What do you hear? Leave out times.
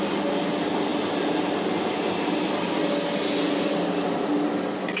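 Hitachi 850LC excavator's diesel engine and hydraulics running steadily under load, heard from inside the cab.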